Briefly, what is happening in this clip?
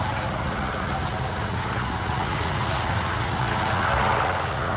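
Large twin-turbine Airbus (Eurocopter) AS332 Super Puma helicopter running on the ground.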